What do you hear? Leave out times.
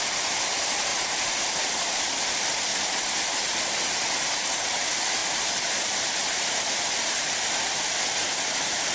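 Waterfall.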